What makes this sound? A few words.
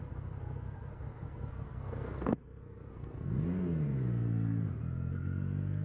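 motorcycle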